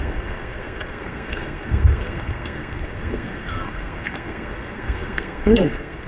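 Close-up chewing of pozole and corn tortilla, with scattered clicks of a metal spoon against the bowl. About six seconds in there is a short falling pitched sound.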